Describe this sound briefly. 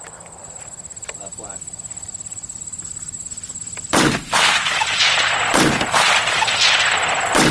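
Rifle shots at long-range steel targets.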